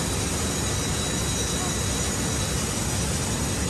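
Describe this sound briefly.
Steady machinery roar of a ship's engine room, deep and unbroken, with a few faint steady high whines over it.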